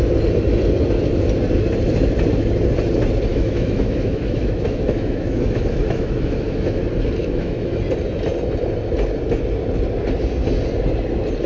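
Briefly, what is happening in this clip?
Passenger train coaches rolling past, wheels running on the rails in a steady rumble with a few sharp clicks.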